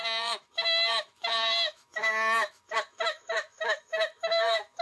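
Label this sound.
goose call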